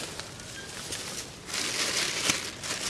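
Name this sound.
rustling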